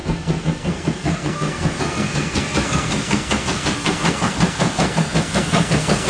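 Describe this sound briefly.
Small steam tank locomotive, no. 1 'Thomas', working past with a coach: rapid, even exhaust chuffs over a hiss of steam.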